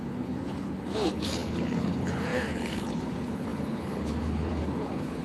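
City bus engine and road noise heard from inside the bus: a steady low rumble, with a brief knock about a second in.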